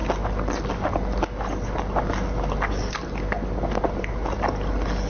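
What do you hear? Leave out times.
A person slurping and chewing Korean instant noodles close to the microphone, with a steady run of small wet mouth clicks and smacks.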